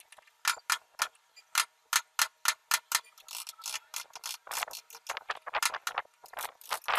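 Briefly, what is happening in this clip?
A hand chisel cutting into a pine block: an irregular run of sharp clicks and small cracks as wood chips split away.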